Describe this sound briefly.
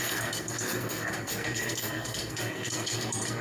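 Hot frying oil crackling and popping in many small irregular ticks, spitting because water got into it, over a steady low hum.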